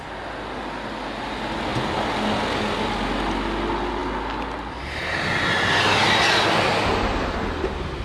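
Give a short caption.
2016 Ford Mustang driving past on the road, accelerating, its engine note rising and falling through gear changes.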